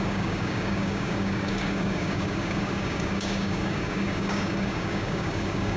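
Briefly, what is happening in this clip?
Baby stroller being folded, its frame and latches giving about five sharp clicks and clacks.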